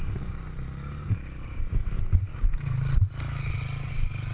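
Dirt bike engine running, broken by several knocks and scraping clatter as the motorcycle goes down in the dirt. The loudest knock comes about three seconds in, and the engine keeps running after it.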